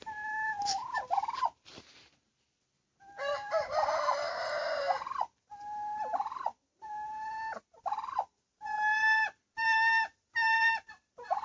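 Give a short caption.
Turkey hens sparring, giving a long run of short calls, each held on one steady high pitch.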